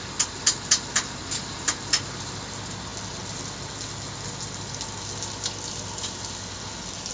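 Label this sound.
hammer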